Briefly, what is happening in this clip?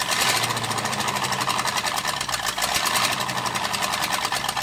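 Ford 351 V8 of a 1978 F-150 running loud.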